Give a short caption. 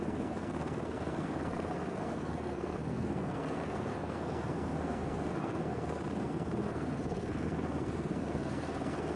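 Sikorsky Seahawk helicopter running steadily on the ground, its twin turboshaft engines and turning main and tail rotors making a continuous, even rotor and turbine noise.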